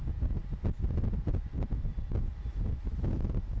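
Loud, irregular rubbing rumble of a shirt against a clip-on microphone as the arm works, with the scratchy strokes of a marker writing on a whiteboard.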